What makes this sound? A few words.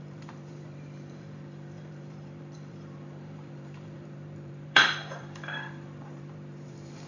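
plate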